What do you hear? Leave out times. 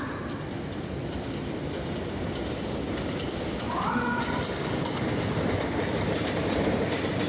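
R179 subway train passing through an elevated station.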